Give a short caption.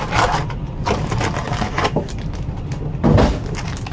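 Baseball trading cards and foil packs being handled on a table: irregular taps, clicks and papery rustles.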